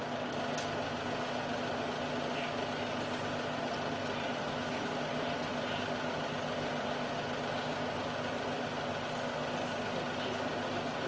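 A steady low mechanical hum that holds the same pitch and level.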